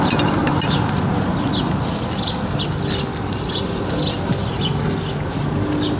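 Two light metallic clicks as a refrigerant hose fitting is fitted onto a brass can tapper, then a faint background with scattered bird calls.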